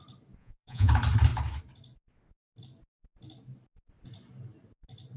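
Computer mouse clicks: about half a dozen single, sharp clicks spaced roughly a second apart, with a brief louder noise about a second in.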